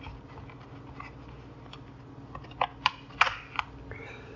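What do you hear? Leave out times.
Small clicks and taps of a plastic cover and thin wires being handled and pressed into a foam wing.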